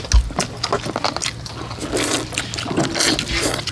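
People biting into and chewing fried chicken: a string of short crunches and mouth clicks.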